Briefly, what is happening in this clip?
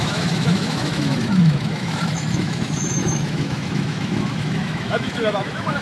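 Motorcycles and motor trikes rolling past slowly one after another, their engines running steadily at low revs, with crowd chatter.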